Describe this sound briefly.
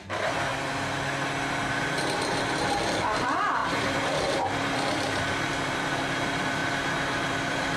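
Vintage Sunbeam Mixmaster M12 stand mixer running with its twin beaters in a bowl, beating cream cheese.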